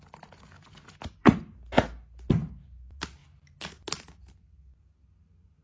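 Textbook pages riffled past a thumb, with the edges and index tabs flicking in a quick run of small ticks, then four heavier knocks and a few sharp clicks as the books and tabs are handled.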